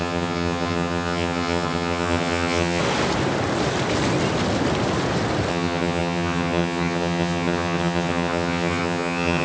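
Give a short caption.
Sea surf washing up the beach: a steady rush of shallow, foamy water running in and out over wet sand.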